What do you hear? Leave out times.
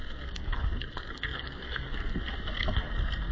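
Underwater sound picked up by a GoPro in its housing while snorkelling over a reef: a continuous muffled rush and low surging rumble of water, with scattered faint clicks and a steady high hum.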